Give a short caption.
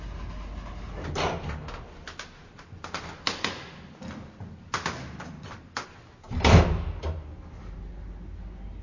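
ASEA-Graham elevator's sliding car door working.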